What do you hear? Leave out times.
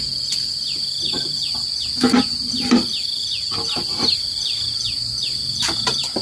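Outdoor rural ambience: insects buzzing steadily at a high pitch and a bird giving short, repeated chirps. A few sharp knocks from handling cookware.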